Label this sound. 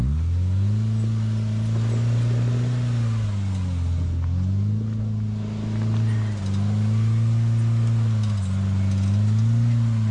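engine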